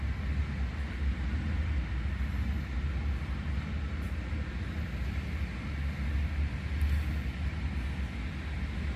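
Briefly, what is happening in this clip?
Steady low rumble of room noise in a large indoor warehouse, an unchanging hum with no distinct events.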